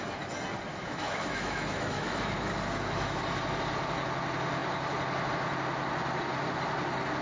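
Car's engine and tyre noise heard inside the cabin while driving: a steady hum with road noise that grows louder about one and a half seconds in, then holds.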